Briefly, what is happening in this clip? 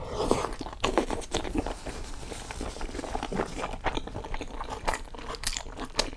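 Close-up chewing and crunching of pan-fried stuffed buns with crisp browned skins: bite after bite, dense irregular crackles and mouth sounds.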